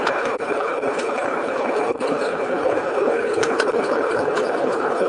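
G-scale garden-railway model train running along its track: a steady whir from its motor and gears and rolling wheels, with a few sharp clicks.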